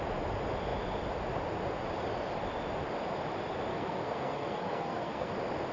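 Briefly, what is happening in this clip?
Steady outdoor rushing noise, even and unbroken.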